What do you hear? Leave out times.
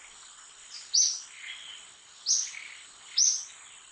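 Forest ambience: a steady high-pitched insect drone.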